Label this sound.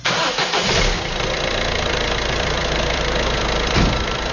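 diesel engine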